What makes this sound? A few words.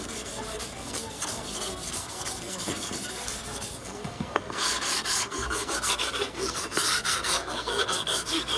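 sharpening stone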